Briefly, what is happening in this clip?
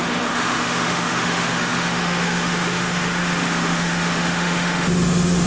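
Wood-Mizer LT35 portable band sawmill running, its engine holding a steady, even hum.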